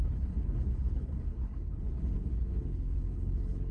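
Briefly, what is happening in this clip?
Vehicle driving slowly over a rough, potholed dirt road: a steady low rumble of engine and tyres, with scattered sharp clicks and knocks.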